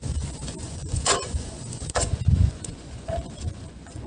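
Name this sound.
food preparation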